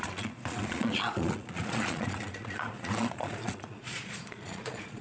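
Rustling and knocking of clothes and items being moved around on wardrobe shelves, a string of short irregular clicks and bumps with a few brief squeaks.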